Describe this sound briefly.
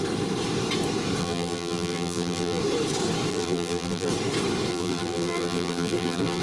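Steady low rumble inside a jet airliner's cabin on the ground, engines and ventilation running, with a few faint clicks.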